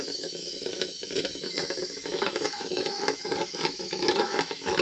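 Air and windshield washer fluid forced back out of a tractor tire through a release hose into a bucket of fluid: a steady hiss with a rapid crackle, as the tire's pressure is let down during fluid filling.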